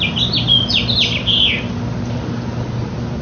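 A songbird singing a quick phrase of about eight short, high, falling notes that ends in a longer falling note, a little over one and a half seconds in.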